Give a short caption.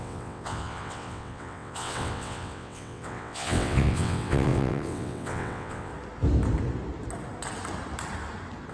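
Table tennis rally: the ball striking the players' bats and bouncing on the table, a quick irregular series of sharp clicks.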